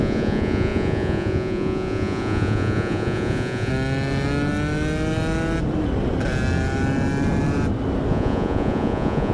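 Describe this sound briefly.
Vespa 50 Special with a Quattrini M200 two-stroke cylinder kit and 2L Tech expansion exhaust, ridden under acceleration.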